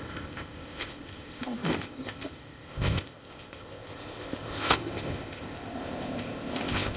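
Mercedes Sprinter 2500 van driving slowly, heard from inside the cab: steady engine and road rumble, with a short low thump about three seconds in and a sharp knock about five seconds in.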